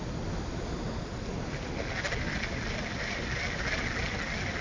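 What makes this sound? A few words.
fishing reel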